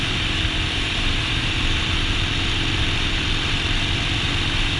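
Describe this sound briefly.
Motorcycle engine running at a steady cruising speed under a constant rush of wind on the microphone, with no shifts or revving.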